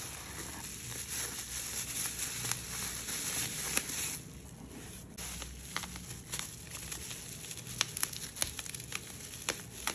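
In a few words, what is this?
bubble wrap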